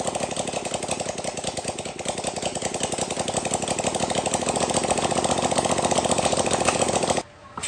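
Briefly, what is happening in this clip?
Home-built 250cc L-twin engine, converted from a scooter engine, running on a bench.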